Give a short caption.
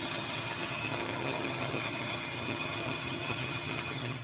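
Jura Impressa S9 automatic espresso machine working through a cappuccino cycle. A low hum runs throughout.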